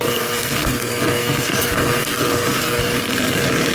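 Electric hand mixer switched on a moment in, running with a steady motor hum as its twin wire beaters whip softened cream cheese and butter in a glass bowl, the beaters ticking now and then against the glass.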